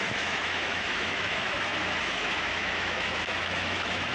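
Chevrolet Niva SUV driving slowly into deep muddy floodwater: a steady rush and splash of water around its wheels, with the engine running low underneath. Two sharp clicks, one just after the start and one about two-thirds of the way through.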